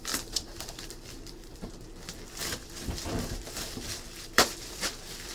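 A cardboard box and its plastic wrapping being handled and opened: rustling and scraping with scattered clicks, and one sharp knock a little more than a second before the end.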